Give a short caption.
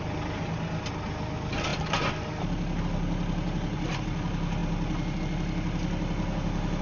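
Tractor engine running steadily.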